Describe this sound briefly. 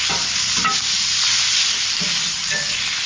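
Chorizo sausage and onions sizzling in a hot cast-iron skillet, with a metal spatula scraping and stirring through them a handful of times.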